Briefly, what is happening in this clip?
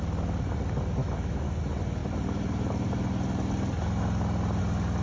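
Motorcycle engine running under way, heard from the bike itself; the engine note shifts in steps several times as the throttle and gears change through the curves.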